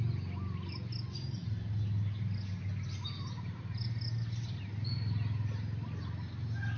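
Outdoor ambience: scattered short bird chirps and a few brief calls over a steady low hum.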